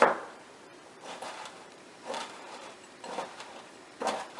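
Hands squeezing and working damp, crumbly bath bomb mixture in a small glass bowl: soft scrunching rubs about once a second, with a sharp knock just after the start.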